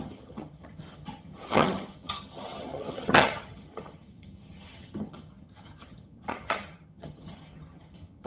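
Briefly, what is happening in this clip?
Cardboard packaging being handled and opened: irregular rustling, scraping and knocking of cardboard.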